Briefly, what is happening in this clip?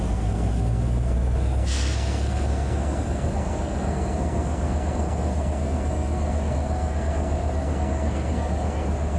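A rake of Pullman coaches rolling slowly past behind Class 67 diesel locomotives.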